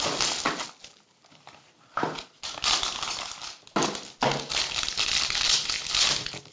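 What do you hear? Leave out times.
Foil and plastic wrapping on a trading-card box and pack crinkling and tearing as they are opened by hand. It comes as quiet bursts of rustling with short pauses between.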